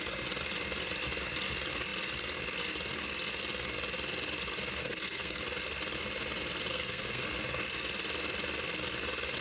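Hamilton Beach electric hand mixer switched on and running steadily, its beaters whipping egg whites into foam in a glass bowl. The motor gives a steady, high whine.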